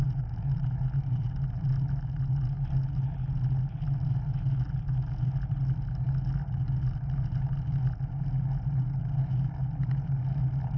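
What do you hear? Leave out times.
Steady, loud rumble of wind buffeting and road noise on a low-mounted action camera moving along an asphalt road.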